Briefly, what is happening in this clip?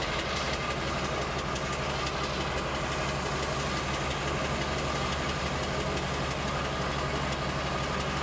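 Class 52 'Western' diesel-hydraulic locomotive idling steadily on its Maybach engines while it stands still, a steady low engine hum with a high whine over it.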